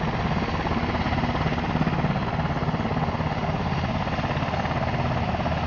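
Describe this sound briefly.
Helicopter engine and rotor running, a loud steady low drone.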